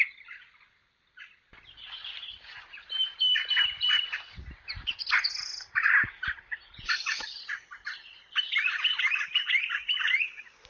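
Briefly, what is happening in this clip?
Many small birds chirping and chattering at once, short calls and trills overlapping almost without a break.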